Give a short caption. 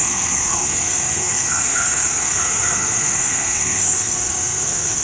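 A steady, high-pitched insect chorus.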